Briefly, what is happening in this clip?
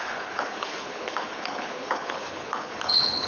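Table tennis ball being struck back and forth in a long rally.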